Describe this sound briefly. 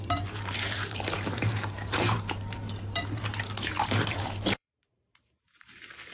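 Hands pressing and squeezing bead-filled slime, giving repeated crunchy crackling strokes, with a low steady hum under the first part.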